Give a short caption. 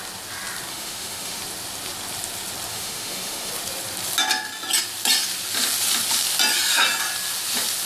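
Chopped onions and green chillies sizzling in oil in a stainless steel frying pan.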